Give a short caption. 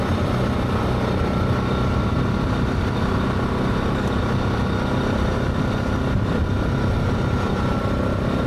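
ATV engine running steadily at cruising speed while riding along a gravel road.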